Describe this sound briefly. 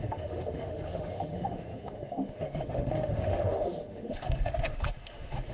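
Scuba regulator breathing heard underwater through a camera housing.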